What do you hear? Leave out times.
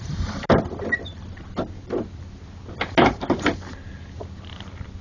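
A few sharp knocks and taps aboard a sailboat under sail.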